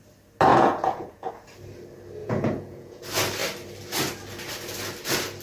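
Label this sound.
plastic bag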